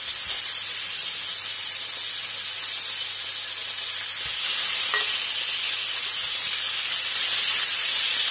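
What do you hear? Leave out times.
Marinated chicken thigh pieces sizzling as they fry in an oiled pan, with occasional sharp clinks of a metal spoon against the pan and bowl.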